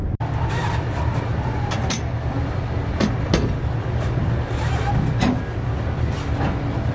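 Gym background noise: a steady low hum with scattered sharp clanks and knocks, as a seated ab crunch machine is being set up and gripped.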